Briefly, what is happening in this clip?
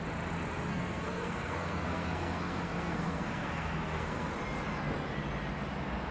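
Road traffic in the streets below: a steady hum of car and bus engines with tyre noise.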